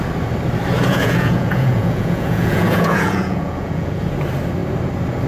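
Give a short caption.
Steady engine and tyre noise heard from inside a four-wheel drive's cabin while driving on beach sand.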